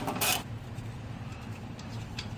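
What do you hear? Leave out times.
Hand socket ratchet clicking on a front suspension bolt: a few clicks.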